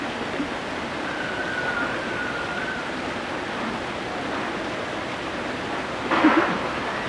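Steady rushing background noise. A faint, slightly wavering high tone is heard from about one to three seconds in, and a short louder burst of noise comes about six and a half seconds in.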